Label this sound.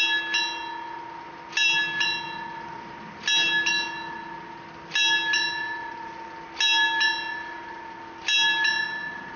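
crossing bell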